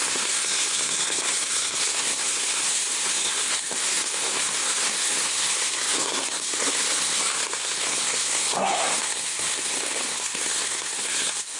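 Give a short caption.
Slices of beef tongue sizzling on a hot griddle: a steady, dense, high-pitched crackle with frequent sharp pops.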